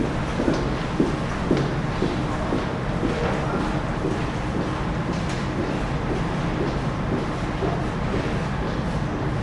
Calgary +15 6th Ave SW bridge
sound of the bridge on the +15 walkway Calgary
Alberta, Canada